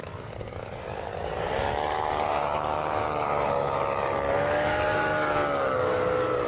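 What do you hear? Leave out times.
Paramotor engine and propeller running in flight, its pitch bending up and down as it passes by and the throttle changes.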